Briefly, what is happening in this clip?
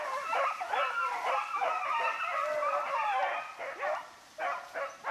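A pack of beagles baying and yipping together, several voices overlapping in a continuous chorus that starts abruptly. This is the sound of hounds running a rabbit.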